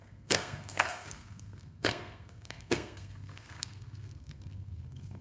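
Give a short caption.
Hands squeezing and kneading a large mass of slime.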